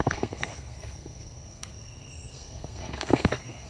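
Footsteps on forest-floor litter in two short spells, at the start and again about three seconds in, over a steady high-pitched insect call.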